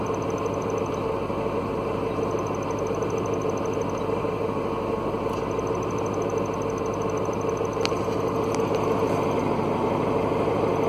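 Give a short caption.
Mercedes W202 C230 Kompressor's supercharged four-cylinder engine idling, with a steady squeak that sounds like a squeaking belt but comes from a clutch release bearing that is starting to fail.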